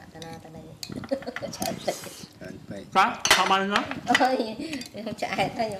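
Metal spoon and cutlery clinking against plates on a dining table, several short clinks, with people talking in the background.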